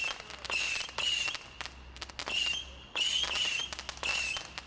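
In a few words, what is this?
firework barrage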